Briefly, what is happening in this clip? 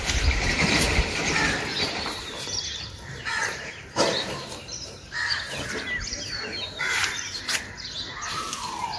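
Outdoor street ambience of birds calling and chirping in short, repeated calls.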